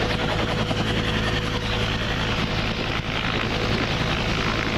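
A helicopter's turbine engine and main rotor running steadily at flight RPM, with a fast, even beat of the rotor blades, heard inside the cabin with the side door open.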